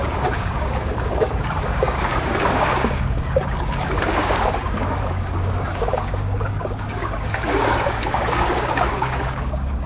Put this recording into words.
Au bord de l'eau dans les pierres, clapotis de l'eau, circulation sur la route voisine.